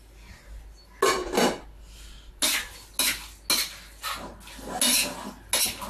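Metal utensil clinking and knocking against a cooking pot. There are about eight sharp strikes, beginning about half a second in and coming every half second to second.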